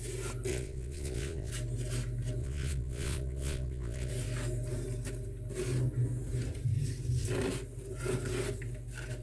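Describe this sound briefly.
Bare hand scraping and digging through thick, soft freezer frost: irregular crunching and rasping with many small crackles, over a steady low hum.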